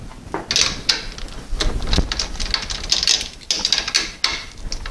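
Hands taking the nut and washer off a quilting frame's handwheel and working the plastic handwheel off its take-up bar: irregular small clicks, light metal taps and rustling close to the microphone, with one louder knock about two seconds in.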